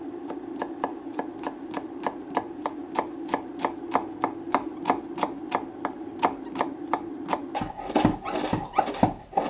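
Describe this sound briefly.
Chef's knife chopping a shallot on a wooden cutting board.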